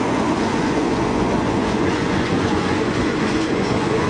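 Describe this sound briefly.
Alstom diesel-electric locomotive running loud and steady as it rolls alongside the platform, with the rumble of the train on the rails.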